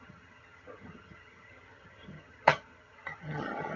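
Hands handling cardstock as a glued pocket is lined up and pressed onto an envelope: mostly quiet at first, then one sharp tap a little past halfway, and a scratchy rustle of card sliding and being rubbed down near the end.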